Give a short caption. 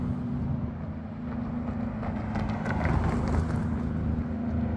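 Diesel semi-trucks descending a steep mountain grade on their engine brakes (jake brakes), a loud steady low drone with cars passing.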